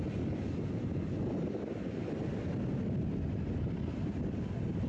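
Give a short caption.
Loud, steady jet airliner engine noise, a deep rumble with a faint high whine, mixed with wind buffeting the microphone.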